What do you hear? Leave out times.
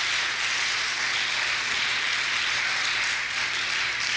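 Congregation applauding, a dense steady clapping in a large hall.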